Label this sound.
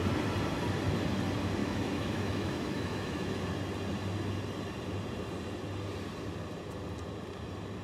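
freight train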